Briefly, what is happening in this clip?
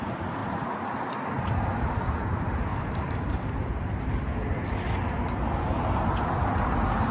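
Road traffic going by outdoors.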